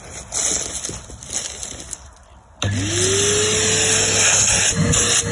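Numatic Henry 200 vacuum cleaner switched on halfway through, its motor whining up in pitch within a second and then running steadily with a low hum. Before it starts there are faint scattered handling sounds, and sharp clicks join the motor near the end.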